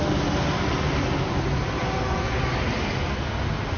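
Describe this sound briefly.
Road traffic noise: a steady low rumble.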